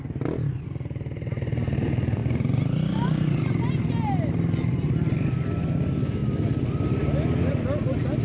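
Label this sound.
dirt bike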